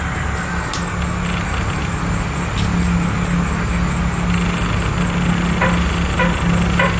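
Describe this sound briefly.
Steady background ambience: a thin, high, insect-like whine over a low hum.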